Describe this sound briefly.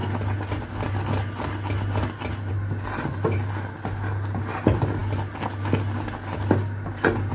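Wooden spoon stirring and scraping thick, nearly finished palkova (milk reduced down to a paste) in a saucepan, with irregular knocks and clicks of the spoon against the pan.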